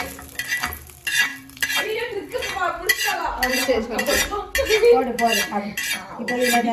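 A metal ladle scraping and clinking against a seasoned iron pan over and over as a hot mustard-seed, dal and curry-leaf tempering is pushed out into a steel bowl of chutney. From about two seconds in, voices can be heard in the background.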